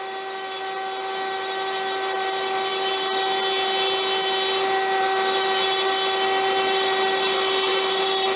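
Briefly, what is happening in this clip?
A Maslow CNC's router motor running at a steady high whine as the bit cuts slowly through 1/2 inch CDX plywood.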